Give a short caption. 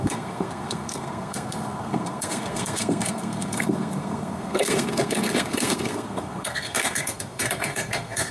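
Irregular sharp clicks and clacks.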